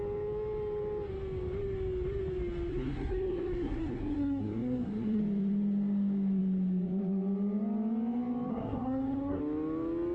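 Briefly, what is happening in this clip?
Racing motorcycle engine at high revs heard from onboard, its note held high for long stretches.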